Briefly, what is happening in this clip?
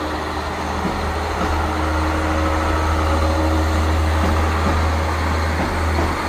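JR Hokkaido KiHa 40 diesel railcars pulling out of the station.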